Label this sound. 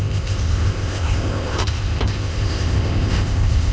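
traffic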